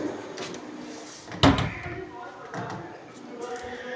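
A spoon stirring semolina through bubbling sugar syrup in an aluminium karahi, with one loud knock a little before halfway.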